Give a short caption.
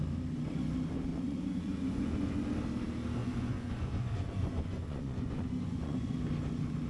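CFMOTO 450MT motorcycle's parallel-twin engine running steadily while riding, with road and wind noise.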